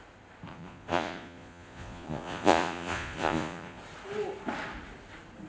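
Padel ball impacts echoing in a large indoor hall: a string of sharp thuds from the ball being hit and bounced, with a brief voice in the middle and a loud racket strike at the very end.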